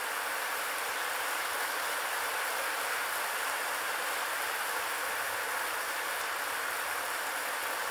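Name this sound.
applause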